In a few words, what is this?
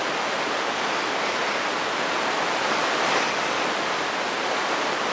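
applause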